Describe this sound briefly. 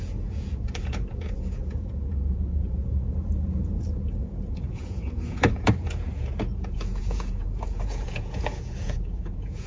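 A person chewing and biting into buffalo wings, with scattered short crunches and mouth sounds over a steady low hum inside a car cabin.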